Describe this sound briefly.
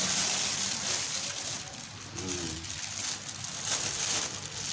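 Thin plastic bag rustling and crinkling in irregular bursts as it is gathered and tied tight around the base of a plant pot.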